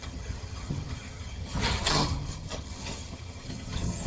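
Elevator door moving and shutting with a sharp knock about halfway through, followed by a few lighter clicks.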